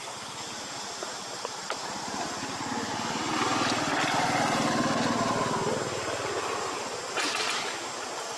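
A motor engine hums in the distance, swelling up and fading away over a few seconds as if passing by, loudest around the middle. A sharp click comes before it and a short burst of noise near the end.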